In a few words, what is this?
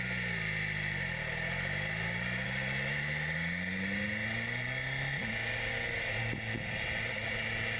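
motorcycle engine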